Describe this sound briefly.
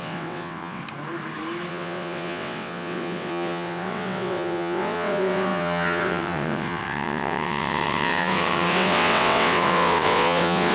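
Drift car's engine revving up and down again and again as it slides, with its tyres screeching.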